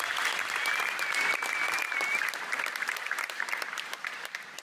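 Large audience applauding, the clapping thinning out and dying down toward the end; someone whistles for a second or two about a second in.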